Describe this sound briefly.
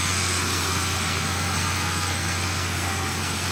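International Harvester 1066 tractor's diesel engine running steadily while it pulls a rotary cutter through tall grass, a constant low drone.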